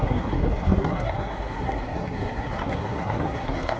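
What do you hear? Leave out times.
Dirt bike engine running steadily while riding along a rocky gravel trail, with tyre noise over the loose rock.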